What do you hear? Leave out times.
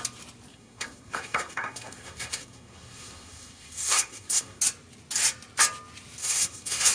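Flathead screwdriver prying and scraping at an old exhaust flange gasket to work it free: faint, irregular metallic scrapes and clicks.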